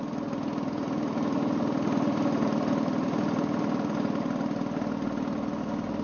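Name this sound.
engine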